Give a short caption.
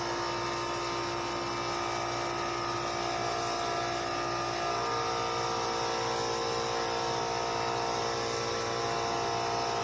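Steady motor drone with a continuous air hiss from a spray-painting setup: a SprayIT R500 LVLP gravity-feed spray gun running off a small 21-gallon air compressor.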